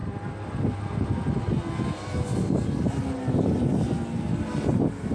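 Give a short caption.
Gusty wind rumble on the microphone of a camera aircraft flying over the racetrack.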